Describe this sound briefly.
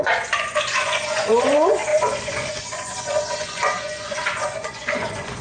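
Used frying oil being poured from the pan into an empty metal can.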